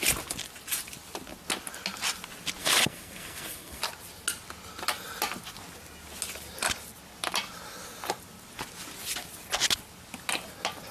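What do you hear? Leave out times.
A 1/2-inch drive ratchet and 21 mm deep-well socket working on a truck's wheel lug nuts to break them loose: irregular metal clicks and clanks.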